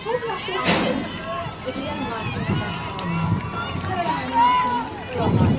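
Distant voices of players and spectators calling and chatting across an open field, with one sharp knock about a second in.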